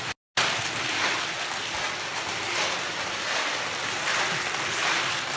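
Kobalt cement mixer used as a wet tumbler, its drum turning a large load of brass cartridge cases in soapy water: a steady, noisy churning rattle of cases tumbling in the drum. The sound drops out for a moment about half a second in.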